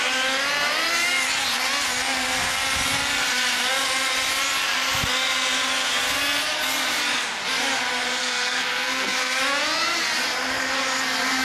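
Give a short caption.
Several nitro-powered HPI MT2 radio-controlled monster trucks, their small two-stroke glow engines buzzing at a high pitch, overlapping and revving up and down.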